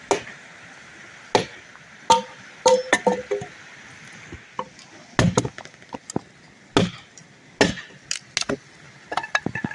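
Hatchet chopping firewood against a log and stone: about a dozen sharp strikes at irregular intervals, a few of them ringing briefly.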